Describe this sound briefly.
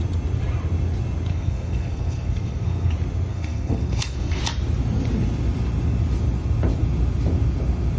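Micro spot dent-repair welder tacking pulling keys onto a car's steel panel.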